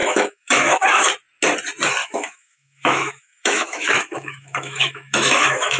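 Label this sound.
spatula and pan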